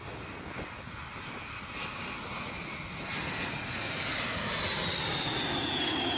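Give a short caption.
B-52H Stratofortress taking off, its eight Pratt & Whitney TF33 turbofan engines at takeoff power. The noise grows steadily louder as the bomber lifts off and climbs toward overhead.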